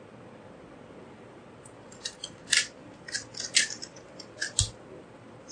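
2x2 speedcube turned fast in a timed solve: a quick run of sharp plastic clicks for about three seconds, ending in a dull thud as the timer is stopped. About a second later comes one sharp, angry exhale lasting about a second.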